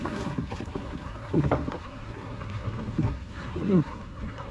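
Paddle strokes splashing beside a small outrigger canoe, with water lapping at the hull over a low steady hum. A short falling voice sound comes about three and a half seconds in.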